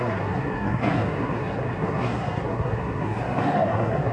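Passenger train rolling slowly through a station, heard from on board: a steady rumble of the coach with sharp wheel clacks over rail joints about once every second.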